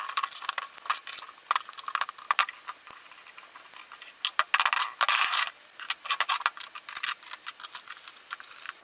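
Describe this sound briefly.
Steel parts, bolts and nuts being handled and set down on a workbench: irregular metallic clinks, rattles and scrapes.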